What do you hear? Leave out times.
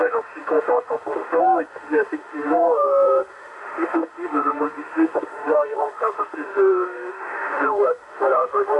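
Another station's voice received over a 27 MHz CB transceiver in upper sideband (SSB): continuous talking, thin and tinny, with no bass and no top.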